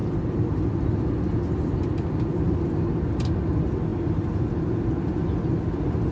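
Steady cabin noise of an Airbus A321 in cruise: the low, even rush of airflow and engines heard inside the cabin, with a single light click about three seconds in.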